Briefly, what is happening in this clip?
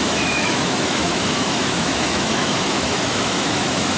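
Steady rush of water spilling over low stepped stone weirs and small cascades in a shallow rocky river.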